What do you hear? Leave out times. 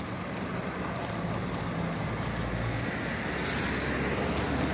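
Road traffic noise that grows gradually louder.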